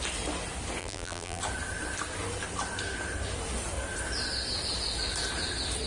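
Close eating sounds of a person eating rice and pork with his fingers: scattered wet clicks and smacks of chewing and of fingers working rice on the plate. Birds call in the background, a short steady whistled note repeated every half second or so, and a quick falling trill of high notes near the end.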